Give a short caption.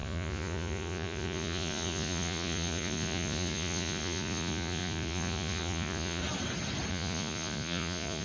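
Steady jet-aircraft engine noise on an airport apron.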